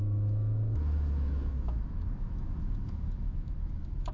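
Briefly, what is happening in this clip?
Nissan 240SX's four-cylinder engine, with an aftermarket exhaust, heard from inside the cabin while driving.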